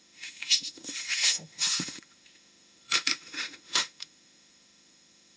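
A paper CD booklet rustles and slides against a plastic jewel case for about two seconds. Then come a few sharp plastic clicks as the case is closed, the last one, about a second later, the loudest.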